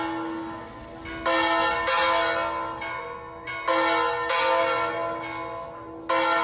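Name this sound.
church bell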